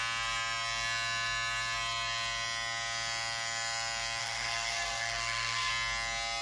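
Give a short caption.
Electric hair clippers buzzing steadily without a break while cutting hair.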